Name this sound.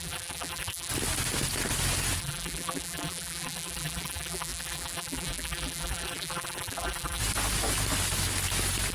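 rain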